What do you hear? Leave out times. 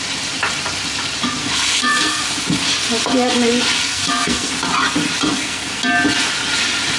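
Chicken pieces frying in oil in an aluminium pot, a steady sizzle.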